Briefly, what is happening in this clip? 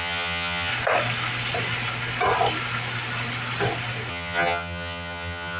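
Salmon fillets sizzling steadily in oil in a frying pan.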